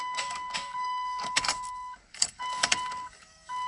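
The Dodge truck's dashboard warning tone sounds steadily with repeated clicking as the key is worked. The tone cuts out twice when the key is turned to start, and the engine does not crank. The owner puts the no-crank down to something not connected rather than just a dead battery.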